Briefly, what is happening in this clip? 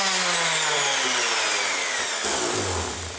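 Electric orbital sander with 180-grit paper switched off.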